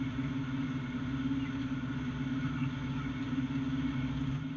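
Tractor pulling a pull-type forage harvester through standing corn while chopping silage: a steady low engine drone under load, with the chopper's machinery running.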